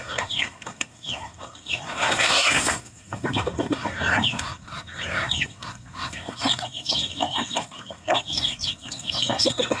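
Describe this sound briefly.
Domestic chickens clucking softly while they peck at a feed bowl, with sharp clicks of the pecking.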